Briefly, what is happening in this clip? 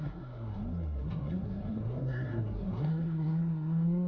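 Turbocharged race car engine at full throttle heard from inside the cockpit, revs climbing and dropping sharply through gear changes and corners.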